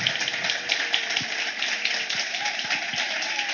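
Audience applauding: a steady patter of many hands clapping, fairly soft.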